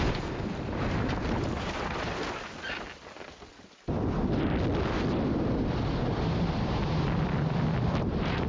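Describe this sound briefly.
Heavy wind noise buffeting the microphone as air rushes past in flight.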